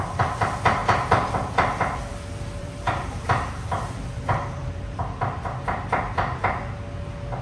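Knife chopping on a cutting board in quick runs of sharp knocks, about five a second, in three bursts with short pauses between.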